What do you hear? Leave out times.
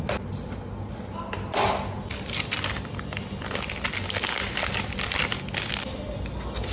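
Handling sounds from unboxing a rigid cardboard gift box: paper and cloth rustling and crinkling, broken by sharp taps and knocks of card and box.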